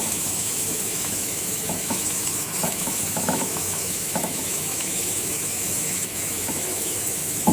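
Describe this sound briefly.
Sliced onions sizzling in hot oil in a karahi, stirred with a silicone spatula that scrapes and taps against the pan.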